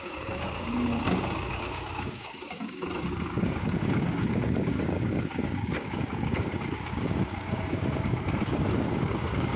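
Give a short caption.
Tractor's diesel engine running as its front loader lifts and tips buckets of soil into a trailer. The sound drops out briefly a few times.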